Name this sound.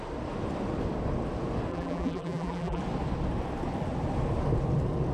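wind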